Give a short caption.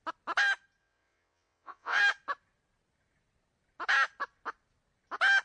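Red junglefowl hen calling.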